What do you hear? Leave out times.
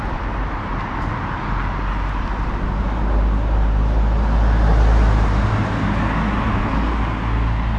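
Town street ambience.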